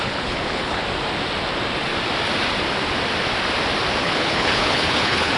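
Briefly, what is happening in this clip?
Ocean surf breaking on a sandy beach.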